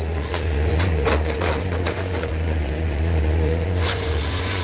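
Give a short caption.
Bobcat S300 skid steer's diesel engine running steadily under hydraulic load while its grapple handles firewood rounds.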